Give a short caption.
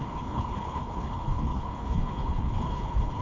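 Whitewater rapids rushing around an inflatable raft, with wind buffeting the microphone.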